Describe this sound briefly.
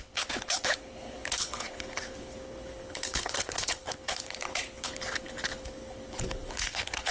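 Scissors snipping through a stiff plastic clamshell blister pack, the plastic crackling and clicking in repeated bursts as it is cut and pried open.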